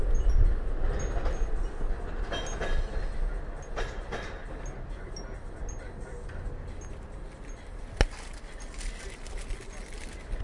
Tourist buying cookies, bells on the kiosk and passing tram
Tourist (Tomas the Canadian guy) buying cookies, bells on the kiosk while the tourist eating his cookies and sound of a tram passing nearby. (jaak sova)